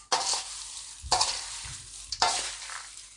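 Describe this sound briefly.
Crisp fried cornflake chivda being tossed with a steel spoon in a stainless-steel bowl.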